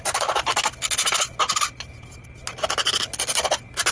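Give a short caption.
Hand file scraping across the freshly sawn end of an aluminum angle, deburring the cut: three runs of quick back-and-forth strokes, several in each, with a couple of sharp clicks in between.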